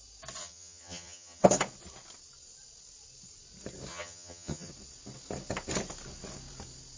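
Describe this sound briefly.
Scattered clicks and knocks of a TV circuit board being handled on a workbench.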